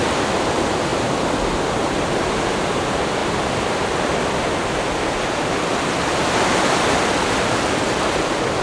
五結鄉季新村, Yilan County - the waves
In the beach, Sound of the waves
Zoom H6 MS+ Rode NT4